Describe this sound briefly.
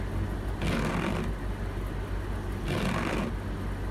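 Vehicle engine idling, heard from inside the cab.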